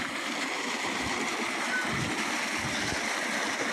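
Steady rushing and splashing of water gushing out of a Marquis 5 hp irrigation pump's 4-inch delivery pipe.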